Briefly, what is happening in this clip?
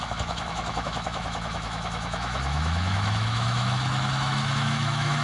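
Rotax 915 four-cylinder turbocharged engine of a Niki Kallithea gyroplane. It first runs steadily as heard inside the cockpit.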